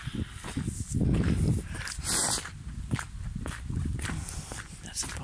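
Footsteps and rustling handling noise, a run of irregular low thumps with a brief brighter rustle about halfway through.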